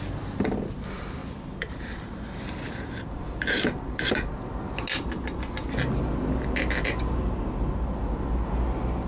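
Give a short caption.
Red pencil scratching across a kydex sheath in quick bursts of short strokes, with pauses between them, as lines are drawn on the plastic; a steady low hum underneath.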